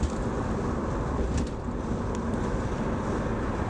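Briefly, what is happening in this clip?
1967 Plymouth Barracuda's V8 engine running as the car drives along, heard from inside the cabin along with tyre and road noise.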